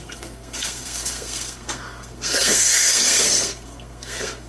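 Jjamppong noodles being slurped from a bowl: one long slurp of about a second, starting about two and a half seconds in, with a few faint clicks before it.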